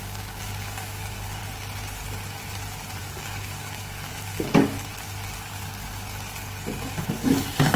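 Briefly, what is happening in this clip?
Onion, tomato and spice-powder masala sizzling softly in oil in a non-stick pan, cooking off the raw smell of the turmeric and chilli powder.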